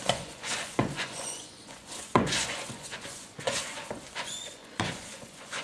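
Hands kneading soft dough in a plastic mixing bowl: irregular soft thumps and knocks, about one a second, as the dough is pressed and pushed against the bowl, with a couple of faint high squeaks.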